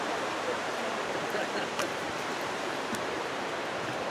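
Steady rush of flowing water from the creek and river below, with a couple of light knocks, the sharpest about two seconds in.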